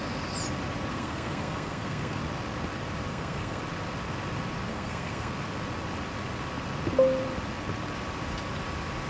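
High-pitched whine of a motorised telescope mount finishing its slew to the target. The whine falls away and stops about half a second in, leaving a faint steady hum. About seven seconds in there is one brief faint squeak-like tone.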